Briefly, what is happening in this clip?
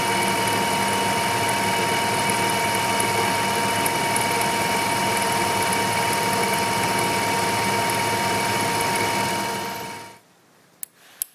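Milling machine spindle running with a gold TiN-coated end mill cutting a keyway in a round bar.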